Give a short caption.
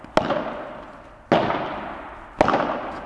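Padel ball being struck back and forth with rackets in a forehand feeding drill.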